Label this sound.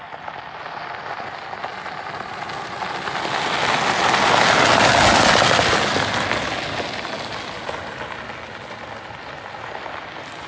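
scooter tyres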